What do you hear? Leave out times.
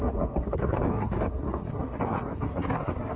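Wind buffeting the microphone.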